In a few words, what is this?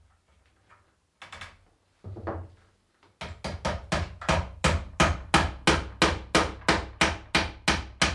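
hammer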